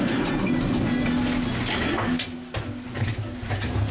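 Hotel elevator doors sliding open at a floor, a mechanical rumble and hum with a few sharp clicks and knocks around the middle.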